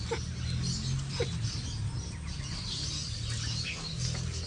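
Outdoor background: scattered faint bird chirps over a low steady hum, with a couple of brief small sounds in the first second and a half.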